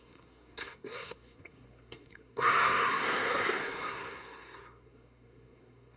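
A few short clicks and scrapes about half a second in, then a long, loud breath of about two seconds that fades out, taken while smoking a bowl.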